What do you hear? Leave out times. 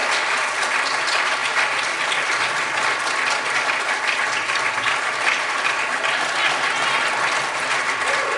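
Audience applauding steadily, fairly faint.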